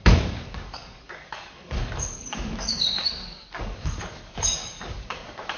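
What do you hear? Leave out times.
Table tennis rally.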